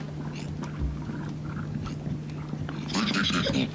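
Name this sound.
animal call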